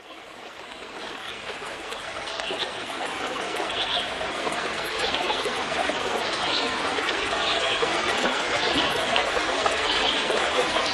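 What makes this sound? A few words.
stream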